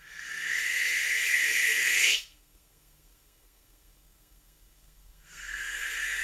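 A person making two long, breathy hisses like slow blown-out breaths, each lasting two to three seconds. Each swells in and cuts off sharply, with a pause of about three seconds between.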